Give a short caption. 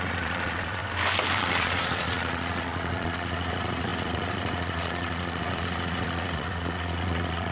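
Car engine idling steadily while a tyre rolls slowly over objects on concrete.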